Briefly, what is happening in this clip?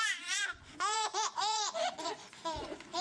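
A baby laughing hard: four runs of high-pitched laughter, each a quick string of short squealing bursts, with brief pauses between.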